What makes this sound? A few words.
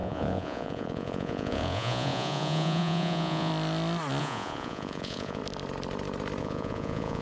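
chainsaw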